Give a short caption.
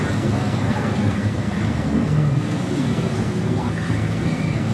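Surf washing on the shore under a steady engine drone from jet skis out on the water, with voices of people in the sea calling out now and then.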